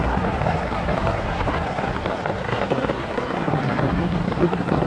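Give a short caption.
Heavy, steady rain drumming on an open umbrella overhead and splashing on wet pavement.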